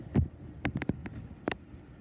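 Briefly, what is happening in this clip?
Footsteps and handheld-camera bumps while walking across a carpeted floor.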